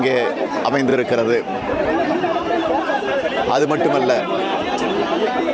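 Speech: a man speaking Tamil, with chatter from the surrounding crowd.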